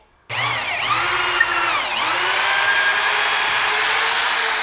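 Handheld corded electric drill boring a hole into a walnut shelf. The drill starts about half a second in, and its motor whine dips in pitch about two seconds in as the bit bites into the wood, then recovers and holds steady.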